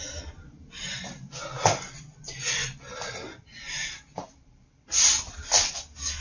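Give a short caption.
A man breathing hard through a set of navy seal burpees.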